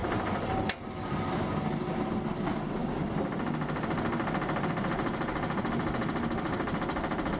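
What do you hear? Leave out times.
Chain lift hauling a Bolliger & Mabillard inverted roller coaster train up its lift hill: a steady, loud mechanical rattle with a rapid clatter of ticks that runs without a break.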